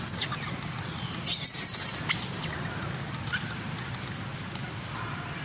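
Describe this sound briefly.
High-pitched, wavering squeals from a baby macaque.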